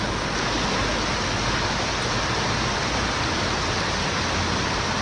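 Flowing river water rushing steadily, a constant loud noise with a low rumble.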